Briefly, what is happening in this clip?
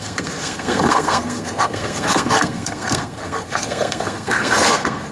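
Plastic radiator fan shroud being worked loose by hand, scraping and knocking irregularly against the hoses, wiring and parts around it in the engine bay.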